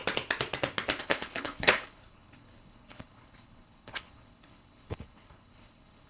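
Deck of tarot cards being shuffled by hand: a quick, dense run of card flicks that ends about one and a half seconds in with a sharper snap, followed by a couple of faint card taps.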